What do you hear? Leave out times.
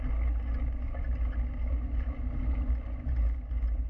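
Wind rushing over the microphone of a handlebar-mounted action camera, with a steady low rumble, over the hiss of mountain-bike tyres rolling fast on a gravel road.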